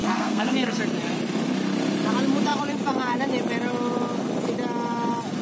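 A vehicle engine running steadily, heard from inside the moving vehicle, with people's voices over it.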